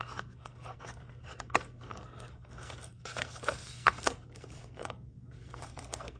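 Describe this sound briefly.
Plastic packaging crinkling and rustling in irregular bursts, with sharp crackles and tearing, as packs of washi tape and stickers are handled and unwrapped.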